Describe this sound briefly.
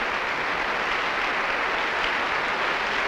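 Audience applauding, a dense steady clapping that goes on without a break.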